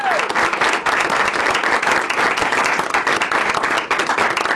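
Audience applauding at the end of a marimba trio performance, with a voice whooping briefly at the start.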